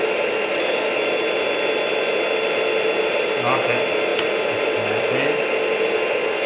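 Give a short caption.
1/14 RC metal hydraulic excavator running with a steady hum, its hydraulic pump left on while the bucket attachment is refitted.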